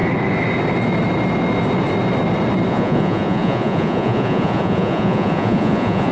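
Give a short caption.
Steady running noise of an E4 series double-decker Shinkansen at speed, heard from inside the vestibule deck.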